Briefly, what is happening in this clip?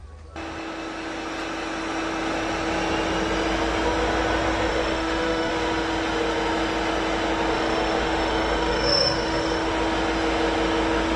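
V/Line N-class diesel locomotive hauling a passenger train. Its engine runs with a steady drone.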